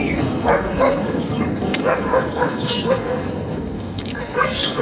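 A dog barking repeatedly, with short barks coming in pairs every second or two.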